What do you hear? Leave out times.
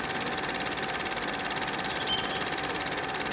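Steady mechanical running noise with a constant whine, even throughout.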